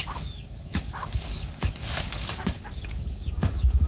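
Leaves and stems rustling and crackling as leafy garden plants are pulled and handled by hand, in an irregular string of sharp snaps. Short high bird chirps sound in the background.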